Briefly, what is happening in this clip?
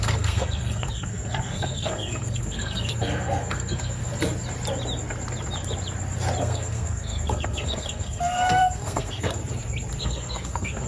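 Birds calling, scattered short clucks and chirps with a few rising squeaks.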